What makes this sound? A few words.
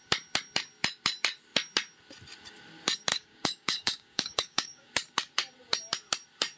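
hammer, angle grinder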